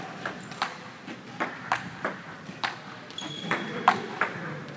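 Table tennis rally: the ping-pong ball clicks sharply off the paddles and the table in a quick back-and-forth, about a dozen hits a third to half a second apart. A brief high squeak comes a little past halfway.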